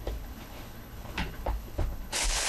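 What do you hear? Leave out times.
Trading cards and foil card packs being handled.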